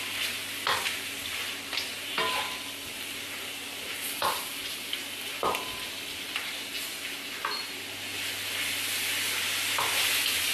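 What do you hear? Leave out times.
Raw prawns sizzling in a hot pan while a wooden spatula stirs them, with frequent sharp taps and scrapes of the spatula against the pan.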